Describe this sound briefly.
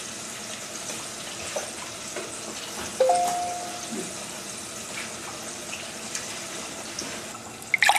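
Crispy-battered chicken pieces frying in olive oil in a pan, a steady sizzle.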